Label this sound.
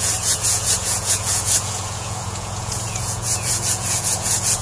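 hand saw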